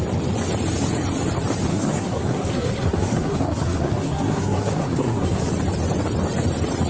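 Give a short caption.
Wind buffeting the microphone on a motorcycle cruising at steady speed, with the bike's engine and road noise running underneath.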